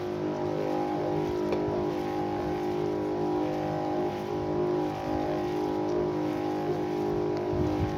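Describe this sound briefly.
Battery-powered electric knapsack sprayer's pump motor running steadily, a constant even hum while insecticide is sprayed through the lance.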